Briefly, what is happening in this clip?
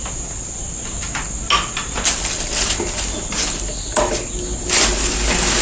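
Electric desk fan wrapped in a large plastic bag: a few small knocks and rustles.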